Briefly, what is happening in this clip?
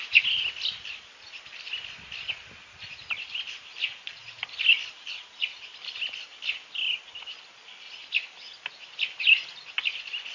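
Small birds chirping in quick, repeated short calls.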